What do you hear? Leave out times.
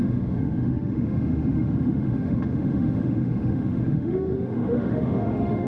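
Steady in-flight cabin roar of a Boeing 767-300, heard from a window seat over the wing: engine and airflow noise.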